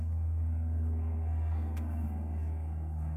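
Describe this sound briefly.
An engine idling with a steady low drone, under scattered light clicks and taps from a silicone light-diffuser strip being pressed into the plastic centre-console trim.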